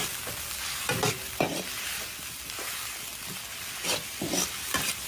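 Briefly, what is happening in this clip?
A long metal ladle scraping and clanking against a large wok as diced mixed vegetables and meat are stir-fried, over a steady sizzle of hot oil.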